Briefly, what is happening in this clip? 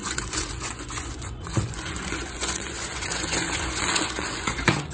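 Clear plastic wrap and a plastic courier mailer crinkling and rustling as hands pull and tear them open, with scattered clicks and scrapes.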